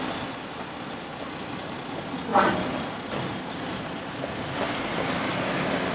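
Road traffic: a steady hum of passing vehicles on a town street. About two and a half seconds in there is one brief, louder sound whose pitch falls sharply.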